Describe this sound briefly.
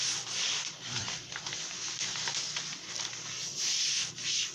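A cloth rubbed in quick, repeated strokes over self-adhesive contact paper on a glass tabletop, pressing the sheet flat as it is laid.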